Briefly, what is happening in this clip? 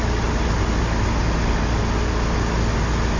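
Old Claas combine harvester running steadily at working speed, heard from the operator's seat: a low engine drone under the noise of the threshing machinery, while the unloading auger empties wheat into a trailer.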